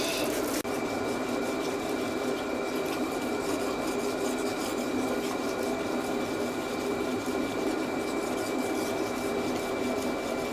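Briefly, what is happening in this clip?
Large rotating grinding wheel running with a steady machine hum while a knife blade is ground against it, a continuous rasping hiss.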